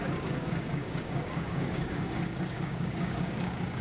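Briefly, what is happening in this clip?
Trains running side by side: a steady rumble and rail clatter as a passenger train's coaches pass close alongside.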